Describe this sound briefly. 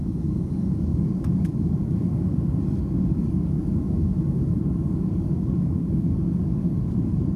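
Boeing 757-200 jet engines spooling up to takeoff power and the takeoff roll, heard inside the cabin.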